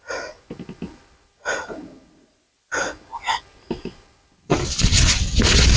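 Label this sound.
jump landing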